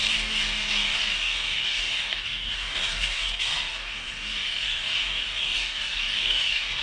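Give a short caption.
Motorcycle engine running under a steady rush of wind noise while riding.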